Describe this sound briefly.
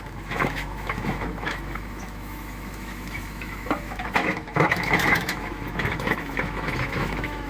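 JCB 3DX backhoe loader's steel bucket dragging through stony soil, with irregular crunching and knocking of rocks against the bucket over the steady running of the machine's diesel engine.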